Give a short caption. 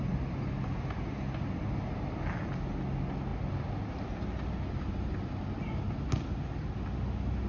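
Steady low background rumble of distant city traffic.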